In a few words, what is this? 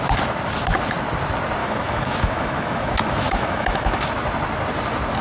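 keyboard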